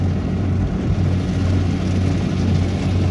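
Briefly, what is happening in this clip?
Kubota combine harvester's diesel engine and threshing machinery running steadily under load as it cuts and threshes rice, a continuous low drone with clatter.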